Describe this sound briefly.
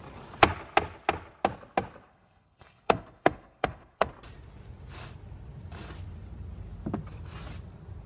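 Hammer driving nails into a wooden roof deck board, a series of sharp strikes.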